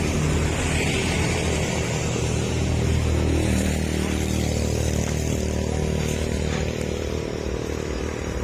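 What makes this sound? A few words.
vehicle engine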